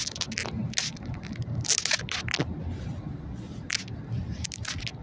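Low road rumble inside a moving car, with irregular clicks and crackles over it.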